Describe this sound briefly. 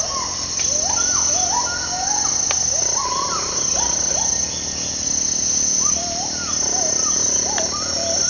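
Forest ambience.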